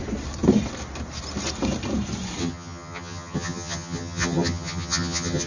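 Knife cutting through a striped bass's neck bone to take off the head: low scraping and handling sounds, then a quick run of sharp crackling clicks from about halfway through as the blade works through bone.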